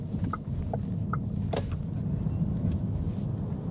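Cupra Born electric car being driven hard from low speed, heard from inside the cabin: a steady low road and tyre rumble that grows a little after about half a second. Several short, sharp chirps or clicks come in the first two seconds. On the dry road, traction control holds back the power rather than letting the rear wheels spin.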